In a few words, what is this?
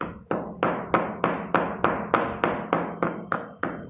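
mortar and pestle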